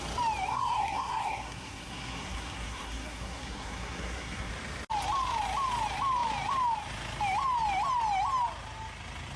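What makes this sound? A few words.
police siren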